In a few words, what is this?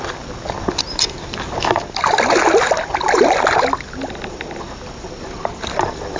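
fish splashing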